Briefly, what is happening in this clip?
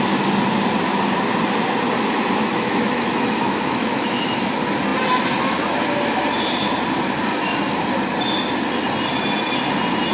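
Indian Railways WAP-7 electric locomotive running light at low speed, a steady hum with a faint whine from its blowers and traction equipment.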